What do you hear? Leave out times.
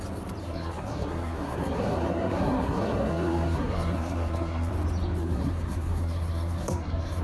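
A small steel wire brush scrubbing rust off an old steel hand punch in steady, scratchy back-and-forth strokes.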